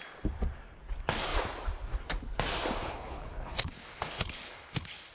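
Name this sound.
pistol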